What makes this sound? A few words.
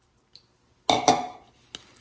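spoon stirring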